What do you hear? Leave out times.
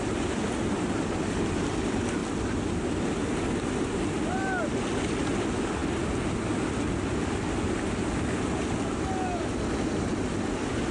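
Water pouring over a dam spillway and churning in the river below: a steady, loud rushing of water.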